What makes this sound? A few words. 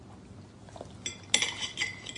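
cutlery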